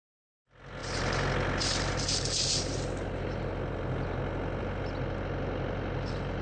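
A steady low motor hum starts about a second in and runs on, with a few brief crackles about two to three seconds in.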